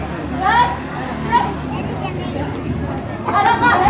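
Children's voices and chatter: a few scattered calls at first, then many voices calling out together near the end.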